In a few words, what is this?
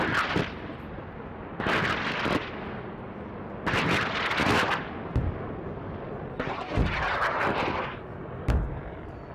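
firework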